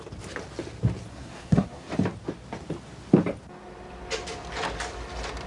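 Scattered soft knocks and thuds of people moving and handling things. From about three and a half seconds in they give way to a faint steady hum with a couple of held tones.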